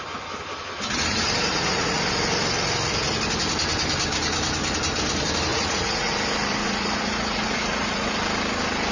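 John Deere lawn tractor's engine running just after starting, stepping up to a louder, steady run about half a second in.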